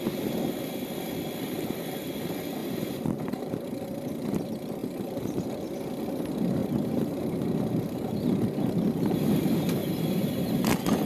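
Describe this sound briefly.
Bicycle riding on an asphalt path: wind buffeting the camera's microphone over the rolling of the tyres, with a few sharp knocks from the bike.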